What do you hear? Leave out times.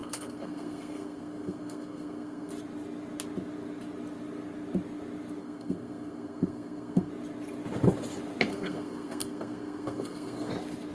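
Sheets of vellum and paper handled on a table.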